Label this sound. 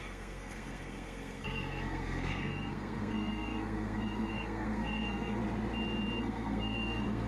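reversing alarm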